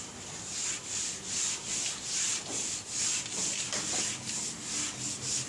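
A whiteboard eraser wiping across a whiteboard in quick back-and-forth strokes, a soft repeating swish about three times a second.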